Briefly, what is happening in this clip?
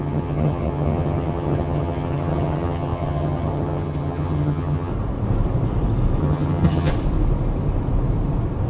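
Car driving, heard from inside the cabin: a steady low rumble of engine and tyres on the road.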